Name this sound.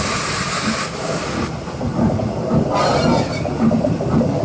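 steam train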